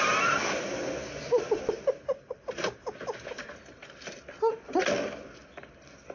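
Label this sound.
car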